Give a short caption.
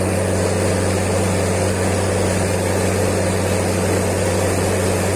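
Tractor diesel engine running at a steady speed while the tractor drives along a road, heard close up from the bonnet: an even drone that does not rise or fall.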